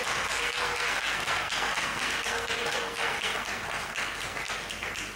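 Congregation applauding, many hands clapping and dying away toward the end.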